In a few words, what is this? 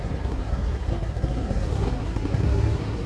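truck engine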